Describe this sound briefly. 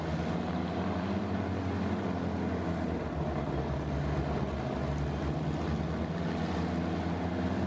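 A single Rolls-Royce Griffon V12 piston engine (number 3) of an Avro Shackleton MR3 running with its contra-rotating propellers, just after a cold start.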